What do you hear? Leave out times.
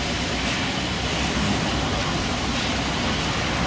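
Strong wind of a dust storm blowing, a steady rushing noise with low rumbling of wind buffeting the microphone, and cars passing on the road.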